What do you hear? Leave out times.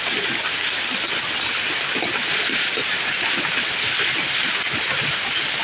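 Steady light rain falling on the leaves of a tree canopy: an even hiss with many scattered drips ticking.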